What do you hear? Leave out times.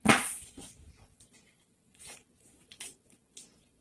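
Black plastic nursery pots being handled and potting mix scooped and pressed into a pot by hand.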